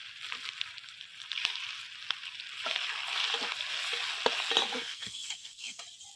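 Sliced onion sizzling in hot oil with panch phoron in a metal kadai, stirred with a metal spatula that scrapes and clicks against the pan. The sizzle fades near the end.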